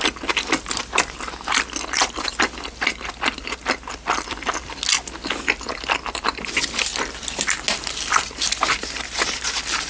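A person chewing sauce-glazed grilled freshwater eel, an irregular run of small mouth clicks and smacks.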